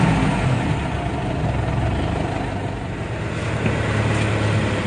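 Mitsubishi Strada Triton's diesel engine idling at a raised speed just as its small injection quantity learning completes; the louder low running falls off in the first half-second to a quieter, steady idle.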